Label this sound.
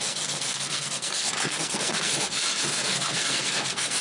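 spray can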